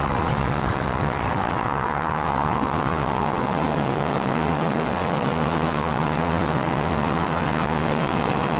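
V/Line VLocity diesel railcar approaching, its engines giving a steady low drone that grows a little louder near the end.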